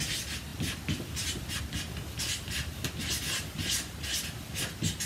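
Felt-tip marker writing on a paper chart pad: a faint run of short strokes, a few a second.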